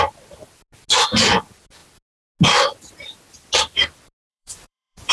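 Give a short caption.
Hard breathing of a man doing push-ups.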